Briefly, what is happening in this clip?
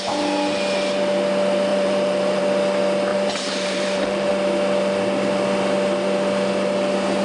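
Steady loud drone of a CNC router line's vacuum system running.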